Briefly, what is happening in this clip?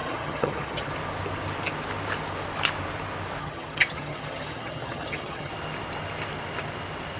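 Light tapping and clinking of a ceramic bowl and brittle eggshells being handled.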